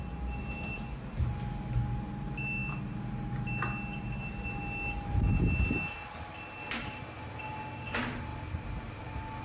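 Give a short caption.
Passenger lift sounding short, high warning beeps in a repeating pattern while its doors are held open, over a steady hum.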